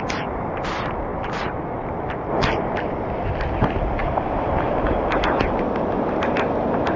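Heavy tropical rain pouring steadily onto a concrete embankment, a dense hiss scattered with sharp ticks of single drops striking close by.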